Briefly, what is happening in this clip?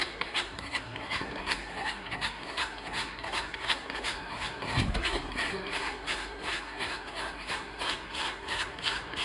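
Chocolate rubbed across a small handheld grater.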